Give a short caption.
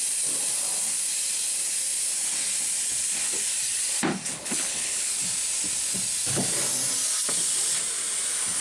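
Spray foam gun spraying polyurethane foam insulation, a steady high hiss.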